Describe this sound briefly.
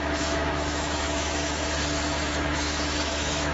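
Spray adhesive hissing out in a series of short and longer bursts, with brief pauses between them, as glue is sprayed on to re-glue the vinyl roof covering.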